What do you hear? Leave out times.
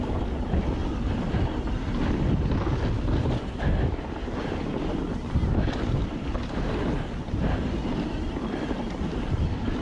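Wind rushing over the microphone as a Nomad mountain bike rides fast down a dirt singletrack, with the tyres rolling over the dirt. The frame and chain give frequent short knocks and rattles over the bumps.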